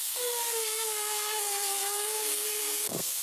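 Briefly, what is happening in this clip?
A series of sharp knocks and taps as a glued wooden frame is handled on a wooden workbench.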